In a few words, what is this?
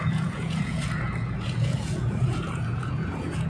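engine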